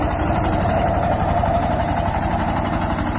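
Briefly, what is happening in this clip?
Two-wheel power tiller's engine running steadily under load as it ploughs wet paddy mud, with a rapid, even pulse.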